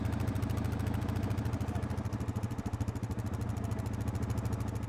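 Quad (ATV) engine idling steadily, then fading out near the end.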